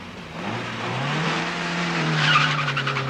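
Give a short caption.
Racing Mini's engine revving and pulling away from a standing start.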